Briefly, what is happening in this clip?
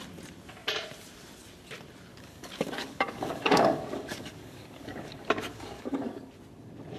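Hand-worked hydraulic rail bender (a modern Jim Crow) bending a grooved steel tram rail.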